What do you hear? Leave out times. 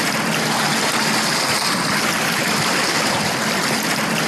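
Steady running-water sound with slow gentle swells, like an aquarium's flowing water.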